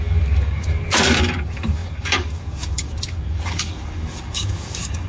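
Scattered small metal clicks and clinks of a hand socket tool being handled and fitted, the loudest a sharp clack about a second in, over a steady low hum.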